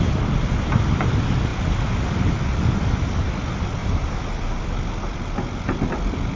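Steady low rumble of a bicycle ride: wind buffeting the microphone and tyres rolling over the bridge deck, with a few faint clicks about half a second in and again near the end.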